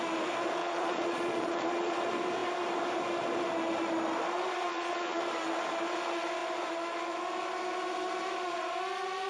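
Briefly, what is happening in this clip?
Walkera F210 3D racing quadcopter's brushless motors and propellers whining steadily, heard close from a camera mounted on the frame.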